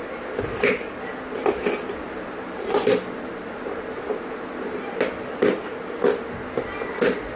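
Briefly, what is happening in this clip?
Kitchen knife dicing a green bell pepper on a plastic cutting board: sharp, irregular knocks of the blade hitting the board.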